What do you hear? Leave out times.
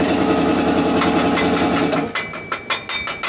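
Stick (arc) welding on a bicycle frame tube.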